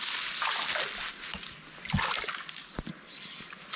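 Water splashing and sloshing at a river's edge, followed by three sharp clicks or knocks spread through the next couple of seconds.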